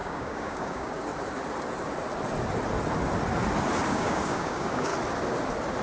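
Steady rushing noise of wind on the microphone and waves on choppy water, growing a little louder about two and a half seconds in.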